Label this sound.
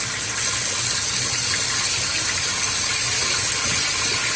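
kitchen tap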